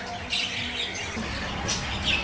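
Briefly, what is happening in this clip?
Hand saw cutting through a bamboo tube in quick back-and-forth strokes.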